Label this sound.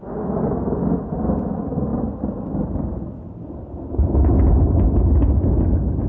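thunder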